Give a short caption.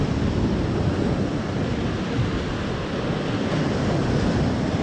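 Sea surf breaking and washing over volcanic rocks just below, a steady rushing roar that swells and eases slowly, with wind buffeting the microphone.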